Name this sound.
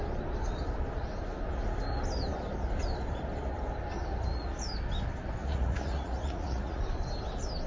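bird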